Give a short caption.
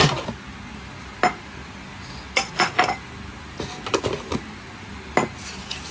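Irregular clinks and knocks of hard objects being handled, about two dozen sharp strikes spread out.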